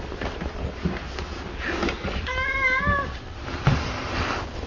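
Domestic cat meowing once, a short, slightly wavering call about halfway through, with soft footsteps and light knocks on a wooden floor around it.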